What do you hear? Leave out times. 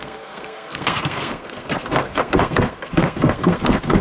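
Large cardboard box being handled and worked open: a run of quick scrapes, rubs and knocks of cardboard.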